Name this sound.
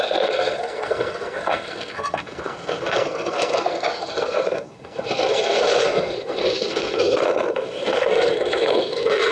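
toy RC truck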